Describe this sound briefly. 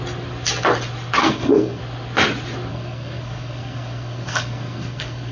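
Duct tape being pulled off the roll and torn: a series of short, sharp rips.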